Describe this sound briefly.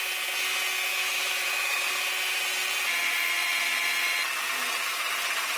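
Benchtop belt and disc sander running with a steady whine as a steel axe head is ground against the sanding belt. The tone of the grinding changes a few times.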